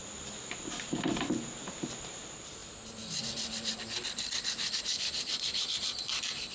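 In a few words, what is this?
scraping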